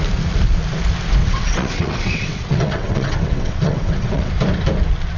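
Heavy semi-truck's diesel engine running as it pulls away slowly, hauling a 21-ton bulldozer on a low-loader trailer: a deep, steady rumble with scattered knocks.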